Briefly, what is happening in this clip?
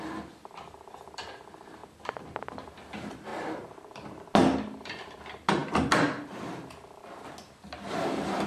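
Wooden boards of a homemade lathe jig being handled on a table.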